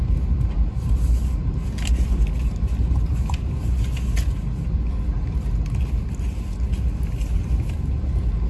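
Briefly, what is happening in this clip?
Amtrak Acela train running, heard from inside the passenger car: a steady low rumble of wheels on rail, with a few brief clicks.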